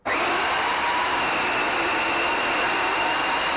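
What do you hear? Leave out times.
DeWalt DWS780 sliding miter saw with a 120-tooth thin-kerf carbide aluminium blade cutting through 2-inch solid aluminium bar.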